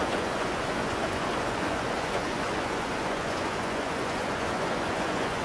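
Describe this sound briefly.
Heavy downpour of rain falling on forest foliage, a steady, even hiss throughout.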